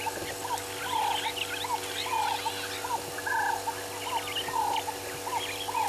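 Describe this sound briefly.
Wild animal calls.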